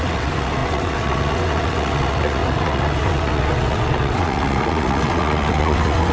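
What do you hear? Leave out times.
Heavy diesel engine of earthmoving machinery running steadily under load.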